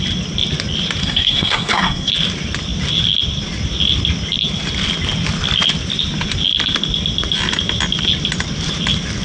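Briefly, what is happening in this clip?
Night chorus of frogs and insects: a steady high buzz with calls pulsing over it, and irregular sharp clicks and crackles scattered throughout, fitting a small twig campfire crackling.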